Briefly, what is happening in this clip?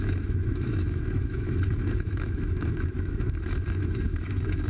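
Steady low rumble of wind and road vibration through a camera clamped to a road bike's handlebars, rolling over stone paving, with many small knocks from the bumps.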